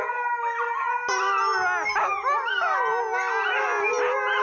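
Siberian huskies howling together: long, drawn-out howls that waver up and down in pitch, several voices overlapping.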